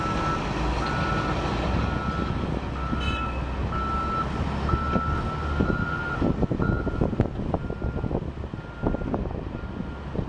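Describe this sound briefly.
Diesel engine of a Volvo wheel loader running as it dumps a bucket of dirt into a dump truck and backs away.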